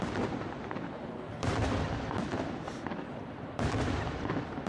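Aerial fireworks shells bursting in the sky: three loud booms, about two seconds apart, each trailing off in an echo, with smaller reports in between.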